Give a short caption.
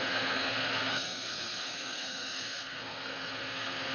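Multi-spindle CNC machine cutting a brass workpiece: a steady whine of spindles and cutting noise.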